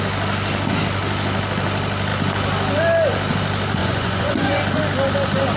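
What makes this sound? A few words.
volleyball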